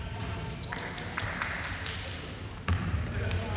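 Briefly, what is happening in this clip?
Basketball bouncing on a hardwood sports-hall floor, with players' voices calling out in the large hall.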